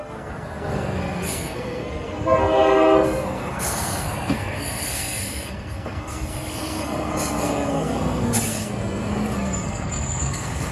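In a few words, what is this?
tow truck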